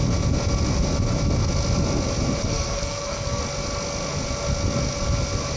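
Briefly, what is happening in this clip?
Wind buffeting an outdoor camcorder microphone: an uneven, gusty low rumble, with a faint steady hum under it.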